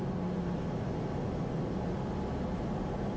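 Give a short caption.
Boeing 777-200ER engine starting during pushback, heard from the flight deck as a steady low hum and rumble.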